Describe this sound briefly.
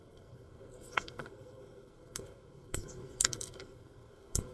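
A series of sharp wooden clicks and knocks as thin wooden pins glued into small wooden wheel hubs are snapped off, and the loose pieces clatter on a cutting mat. The clicks come irregularly.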